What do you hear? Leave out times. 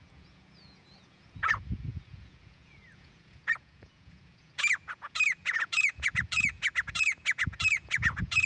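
Grey francolin calling.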